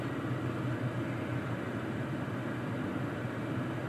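Steady low hum with an even hiss inside a parked car's cabin, from the running vehicle and its ventilation.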